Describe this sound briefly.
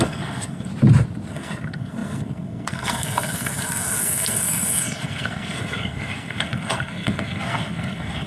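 Spinning reel and rod being worked while jigging from a small boat: light mechanical clicks and handling noise.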